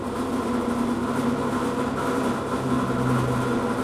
Workshop polishing machine
A machine used to polish and machine metal
buff, industrial, machine, machinery, mechanical, metal, polish, polishing, shed, tools, work, workshop